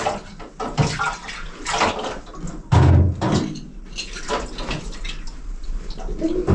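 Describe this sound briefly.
Washing up at a kitchen sink: water splashing in irregular bursts.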